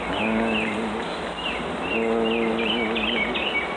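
A man humming two long, steady notes, the second louder, with repeated high, falling chirps in the background.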